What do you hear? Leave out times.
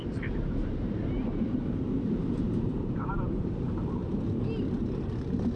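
Roller coaster train running along its steel track, a steady loud rumble mixed with rushing air.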